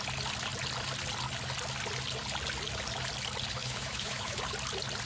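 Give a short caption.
Two-tier cast-stone garden fountain running: water splashing and trickling steadily from the upper bowl into the lower basin, with a low steady hum underneath.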